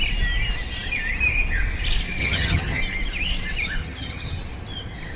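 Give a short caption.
Several birds chirping and calling.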